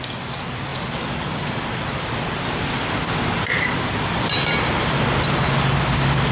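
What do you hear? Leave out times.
Oiled steel clutch-pack plates and other transmission parts clink on each other as they are stacked onto a shaft in a John Deere 4430 quad-range transmission rebuild. There are scattered light clinks.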